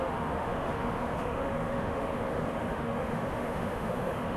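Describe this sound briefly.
Sapporo Municipal Subway 8000 series (Toshiba IGBT-VVVF) rubber-tyred train running at steady speed between stations, heard inside the car: an even rumble and road noise with a faint steady tone over it.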